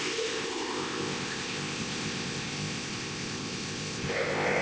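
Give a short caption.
Fruit and vegetable washing machine running.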